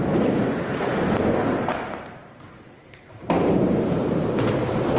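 Skateboard wheels rolling, fading away about two seconds in, then a sudden loud clack about three and a half seconds in as the rolling starts up again.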